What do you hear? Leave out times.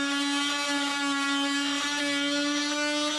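Fein oscillating multi-tool running steadily as it cuts away plastic trim, a continuous buzz whose pitch wavers slightly now and then.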